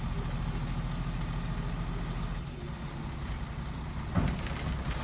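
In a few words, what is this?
garbage truck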